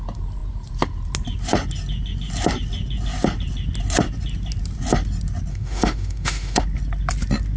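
Knife chopping through fresh turmeric root into a wooden chopping block: about eight sharp strokes, roughly one a second.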